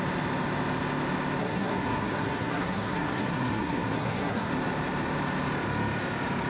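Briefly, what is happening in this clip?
Ducati Multistrada V2S's 937 cc V-twin engine running steadily on the move, over a steady rush of wind and road noise.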